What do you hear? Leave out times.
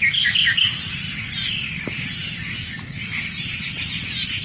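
Birds chirping and calling.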